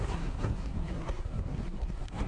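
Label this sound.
outboard motor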